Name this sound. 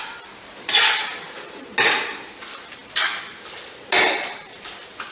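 tongs and pan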